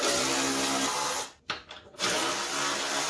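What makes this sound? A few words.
power tool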